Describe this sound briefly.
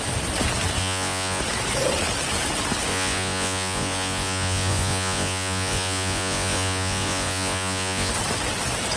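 Steady rain falling, an even wash of raindrops on surfaces that keeps up without let-up.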